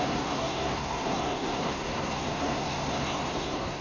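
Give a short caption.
Automatic facial-tissue production and packing line running.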